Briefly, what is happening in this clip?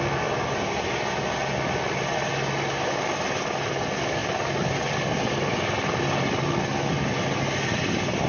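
Military light helicopter hovering low, its rotor and turbine engine running loud and steady.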